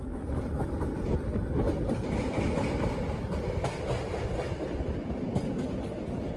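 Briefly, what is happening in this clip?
A train running on the rails, with steady rumble and wheels clicking irregularly over rail joints.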